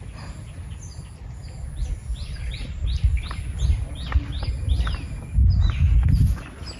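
Small birds chirping in quick repeated notes that fall in pitch, with a low rumbling noise on the microphone that swells for about a second near the end.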